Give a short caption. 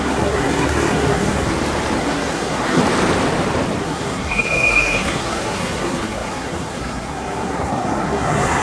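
Small sea waves washing over shoreline rocks.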